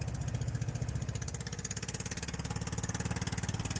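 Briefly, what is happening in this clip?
Small engine of an outrigger fishing boat running steadily under way, with the hiss of spray and wind from the bow cutting through choppy sea.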